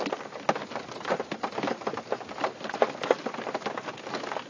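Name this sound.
rain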